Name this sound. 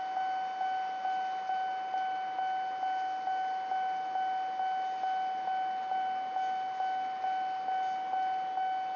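crossing bell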